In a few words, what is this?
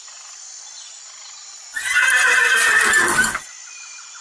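horse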